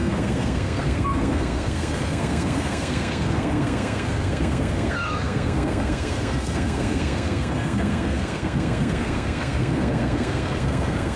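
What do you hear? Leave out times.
Loaded coal hopper cars rolling past close by: a steady, loud noise of steel wheels on rail, with a few faint short wheel squeals.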